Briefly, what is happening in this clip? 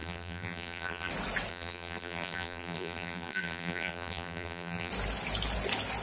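Moong dal vadas deep-frying in hot oil in a kadhai: a faint, steady sizzle with scattered small crackles.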